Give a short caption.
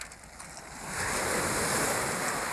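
Black Sea surf on a pebble beach.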